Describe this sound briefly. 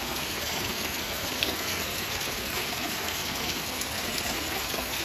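Steady heavy rain, with many single drops striking close by.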